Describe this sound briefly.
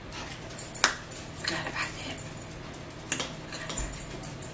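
Cutlery clinking and scraping against a bowl during a meal: a string of short, sharp clicks.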